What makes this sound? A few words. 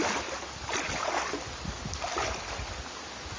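wading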